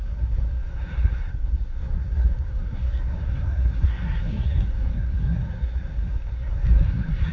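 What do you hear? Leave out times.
Wind buffeting the camera microphone in paragliding flight.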